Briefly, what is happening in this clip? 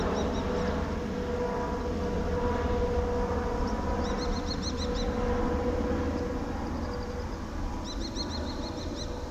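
Jet airliner's engines climbing away during a go-around from an aborted landing.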